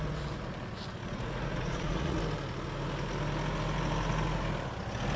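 Mitsubishi Pajero Sport 4x4's engine running at low revs as it crawls along a dirt track, a steady low hum that swells slightly a couple of times.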